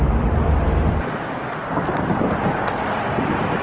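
Outdoor street noise: a steady rush of passing road traffic, with a low wind rumble on the microphone that drops away about a second in.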